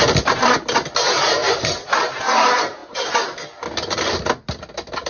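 Two Beyblade X tops, Tyranno Beat 4-80 Rush and Dranzer S 9-60 Low Flat, spinning and clashing in a plastic stadium: a dense run of rapid clacks and rattles as the blades strike each other and the stadium walls, with brief lulls about two and a half seconds in and again near the end.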